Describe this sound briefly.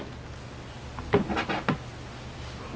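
Thick cardboard pages of a play-a-sound board book being handled and turned, giving scattered light taps and clicks.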